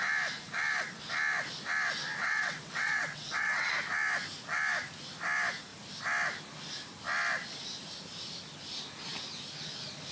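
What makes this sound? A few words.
bird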